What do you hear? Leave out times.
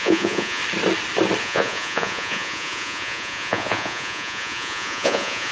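Ridge gourd peels frying in a kadai with a steady sizzle, stirred with a steel spoon that scrapes and knocks against the pan now and then.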